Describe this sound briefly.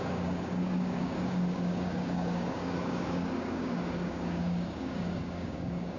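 Chiltern Railways diesel multiple unit running into the station, its underfloor diesel engines giving a steady low drone.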